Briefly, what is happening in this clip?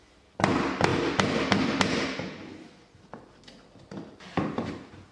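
A claw hammer taps a wooden offcut block against the edge of a wood flooring plank to knock the plank tight into place.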